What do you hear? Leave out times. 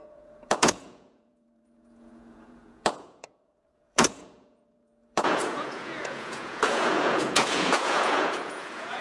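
Rifle shots from a 7.62x39 AR-15 at an indoor range, fired singly at irregular intervals. Each shot is a sharp crack with a short echo, with a faint steady hum between them.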